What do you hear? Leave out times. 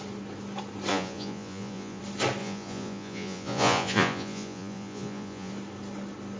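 Eating sounds: scattered sharp crunches of a crisp kerupuk cracker being bitten and chewed, and clinks of a metal spoon against a ceramic plate, irregularly spaced, over a steady low hum.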